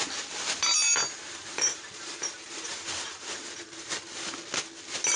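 Clear plastic bag crinkling and rustling as a Tekiro steel T-handle socket wrench is pulled out of it and handled, with scattered metallic clinks and knocks from the wrench.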